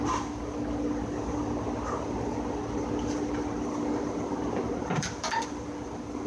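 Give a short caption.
A steady low hum runs throughout, with a few faint scattered clicks.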